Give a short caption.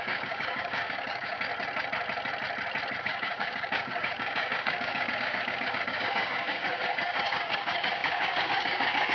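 Power tiller's single-cylinder diesel engine running with a steady, rapid knocking beat.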